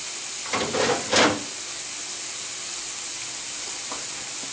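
Butter sizzling in a hot pan with the pasta, a steady hiss, with a few short stirring or scraping strokes about a second in.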